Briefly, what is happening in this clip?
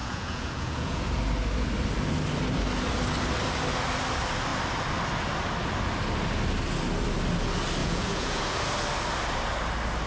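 Road traffic on a wet road below.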